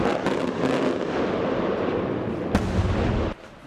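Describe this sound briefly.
Aerial fireworks display: a dense run of shell bursts and crackling bangs in quick succession.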